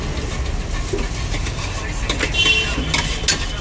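Steel utensils clinking against pots at a street dosa stall over a steady low rumble, with a few sharp clinks in the second half and a short high tone about two and a half seconds in.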